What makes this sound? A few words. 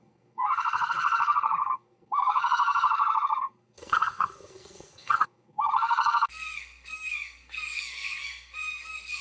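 sheep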